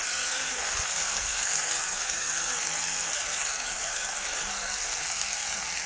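Corded electric hedge trimmer running steadily while its blades clip the top of a pine tree.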